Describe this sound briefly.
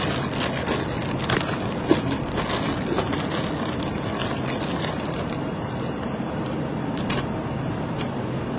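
Thin plastic bag crinkling and rustling again and again as sticky rice is picked out of it, with scattered sharp clicks from the handling while she eats.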